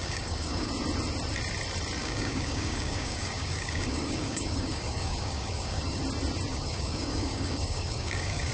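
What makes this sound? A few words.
cricket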